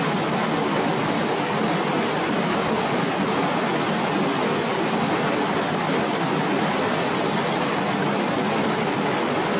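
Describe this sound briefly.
Waterfall: a steady, unbroken rush of falling water, even in level.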